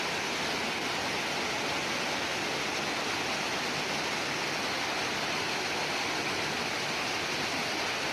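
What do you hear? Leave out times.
Fast stream water rushing and splashing over rocks.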